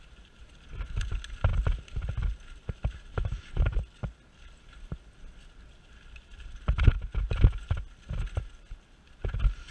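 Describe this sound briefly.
Mountain bike ridden fast over a leaf-covered dirt trail: tyres rolling over dry leaves and dirt.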